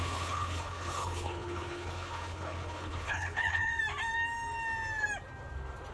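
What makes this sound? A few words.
rooster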